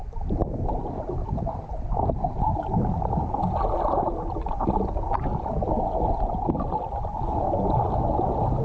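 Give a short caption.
River water heard through a GoPro's waterproof housing held underwater: a loud, steady, muffled rushing with frequent small knocks as the swimmer moves the camera through the current.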